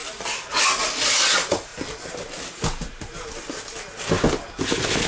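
Cardboard shipping case being handled and opened, its flaps rubbing and scraping. There is a longer scrape about half a second in and a few sharp knocks of cardboard later on.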